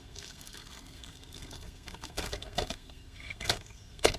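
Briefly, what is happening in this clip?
Canned sweet potato chunks in syrup being tipped out of the can into a zip-top plastic bag of oats and pellets, making scattered soft plops and knocks.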